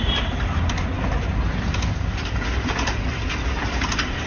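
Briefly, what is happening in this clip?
An engine running steadily with a low rumble.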